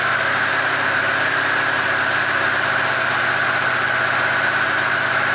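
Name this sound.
motorcycle engine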